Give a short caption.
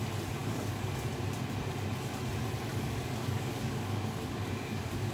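Steady low machine hum with an even hiss, and a few faint clicks over it.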